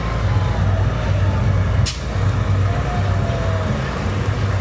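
Case International tractor's diesel engine running with a low, throbbing rumble as it pulls a parade float slowly past at close range. A single short, sharp snap is heard about two seconds in.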